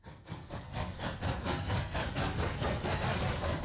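A train running, with a quick, even beat of about five a second over a hissing rush. It fades in over the first second or so.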